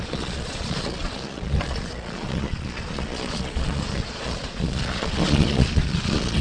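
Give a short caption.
Wind rushing over the microphone of a helmet or chest camera while a mountain bike rides fast down a muddy trail, with the tyres rolling through wet mud.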